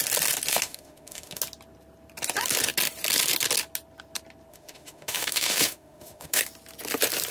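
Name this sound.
plastic packaging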